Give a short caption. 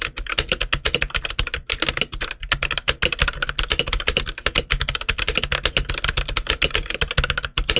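Continuous rapid typing on an Akko 5087B Plus mechanical keyboard with Akko CS Jelly Black linear switches and DS PBT keycaps in Cherry profile: a dense, steady stream of keystroke clacks.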